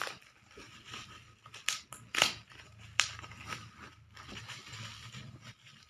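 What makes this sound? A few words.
bubble wrap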